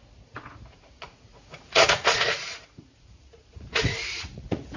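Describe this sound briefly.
Cordless power driver spinning out the housing bolts of a turbocharger in five short bursts, each with a rising whine as the motor spins up, with small clicks and clinks of metal between them.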